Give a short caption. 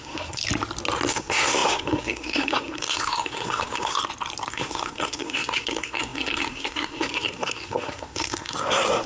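Close-miked eating sounds: wet chewing and mouth clicks from a mouthful of seafood boil drenched in thick sauce, going on irregularly throughout.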